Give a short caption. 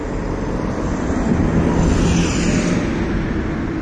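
Steady drone of road traffic.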